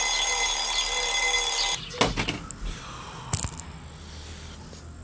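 Alarm clock ringing in a steady, repeating pattern, then cutting off suddenly about two seconds in as it is switched off. A few short knocks follow.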